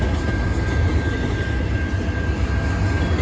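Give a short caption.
Freight train of double-stack container well cars rolling past close by: a steady, loud rumble of steel wheels on rail, with a thin high whine held on one note.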